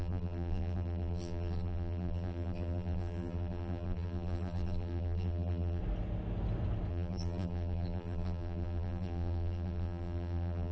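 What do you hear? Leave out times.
Caterpillar motor grader's diesel engine running steadily under load, heard from inside the cab as the grader cuts a channel through dirt, with scattered light ticks and rattles.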